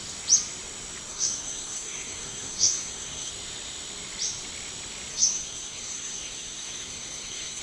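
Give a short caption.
Outdoor ambience.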